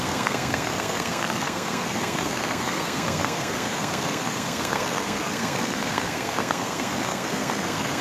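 Heavy rain and torrential floodwater rushing down a flooded street, a steady loud wash of noise.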